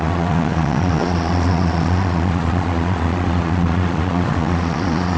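Steady outdoor background noise: a low hum and rumble, with a faint high hiss that swells twice.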